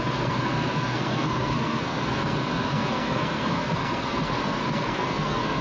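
Freight train tank cars rolling past at a level crossing: a steady rolling rumble and rail noise from the wheels, with a steady high tone held over it.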